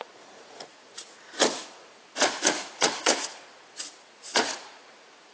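A series of about seven sharp knocks, irregularly spaced over about three seconds, some with a short ring after them.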